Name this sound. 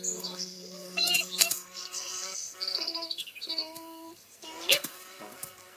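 bee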